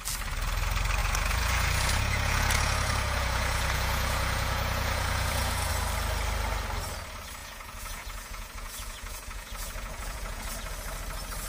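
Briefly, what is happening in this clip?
Fiat 480 tractor's three-cylinder diesel engine running with a blade attached, a steady rapid chug.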